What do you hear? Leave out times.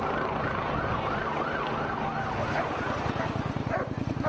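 A fast-wavering emergency siren over busy street noise.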